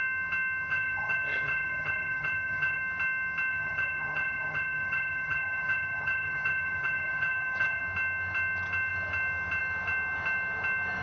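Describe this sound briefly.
A warning bell ringing in a steady, even rhythm as a SunRail commuter train approaches and passes.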